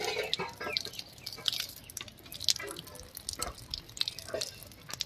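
Soaking water being poured off rice from a steel bowl, running through the fingers and spattering and dripping in short, uneven splashes.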